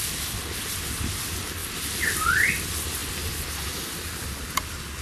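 Diced carrots and garlic frying in a pan over a wood-burning stove, a steady sizzling hiss. A single short rising chirp sounds a little past two seconds in, and a sharp tick near the end.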